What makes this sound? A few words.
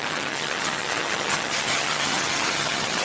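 cooking pot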